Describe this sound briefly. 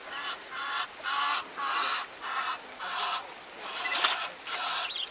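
African wild dog pack twittering over a kill.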